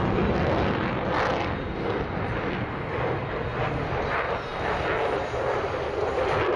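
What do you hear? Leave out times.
Jet engine noise from a fighter jet flying a display pass, loud and continuous.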